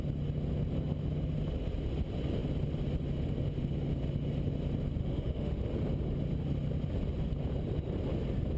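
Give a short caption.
Harley-Davidson V-twin engine running steadily as the motorcycle is ridden, with a constant low hum under a heavy rumble of wind on the helmet-mounted microphone.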